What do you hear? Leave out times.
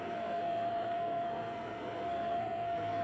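Steady aircraft noise as heard from an airborne plane: a continuous engine and airflow drone with a high steady whine.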